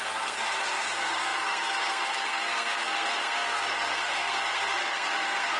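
Electric mixer-grinder (Indian mixie) running at full speed with a steel jar of dry-roasted whole spices, grinding them into garam masala powder: a loud, steady motor whine with gritty grinding noise.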